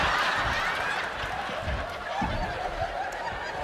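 A theatre audience laughing heartily together at a punchline. The laughter is loudest at the start and slowly dies down.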